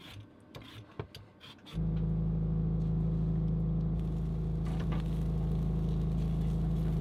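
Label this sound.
air conditioner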